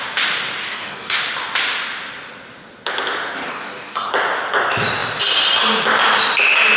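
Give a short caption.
Table tennis rallies: the ball clicks off the paddles and bounces on the table in a quick back-and-forth.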